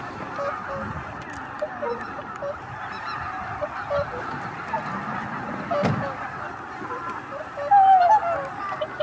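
A flock of swans and geese calling continuously, many overlapping honks, with one louder, nearer call about eight seconds in.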